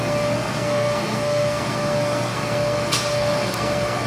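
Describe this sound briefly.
Induction shrink-fit machine humming steadily.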